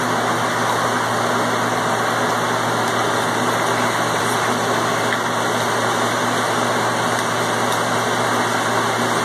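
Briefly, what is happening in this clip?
Steady mechanical hum under an even rushing noise, unchanging throughout.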